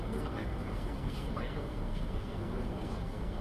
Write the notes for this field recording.
Sunday evenig at Marktplatz, Halle. No cars around, surprising. Sound of trams, 6pm bells, (Sony PCM D50, Primo EM172)